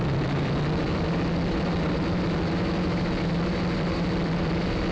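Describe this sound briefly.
Syma X5C toy quadcopter's four small motors and propellers buzzing steadily in flight, heard right at the drone's onboard camera.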